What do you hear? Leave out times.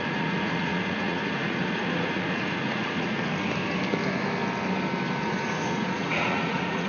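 Reflux classifier test rig running: a steady hum of the pumped water flow through the gravity-separation column, an even rush with a few faint steady tones through it.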